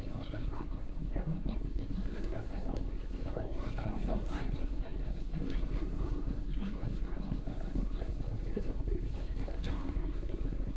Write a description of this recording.
Berlin Wannsee, public transport ferry boat ambience, ferry departing, (Sony PCM D50, OKM2)